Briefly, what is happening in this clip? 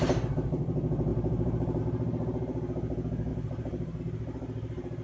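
AGT LH12R mini excavator's engine running steadily while the hydraulics lower the boom and bucket to the floor.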